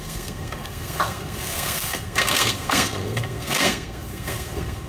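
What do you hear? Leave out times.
Plastic housing and covers of an HP Color LaserJet Pro MFP M181fw laser printer being handled: a series of sharp plastic clicks and knocks.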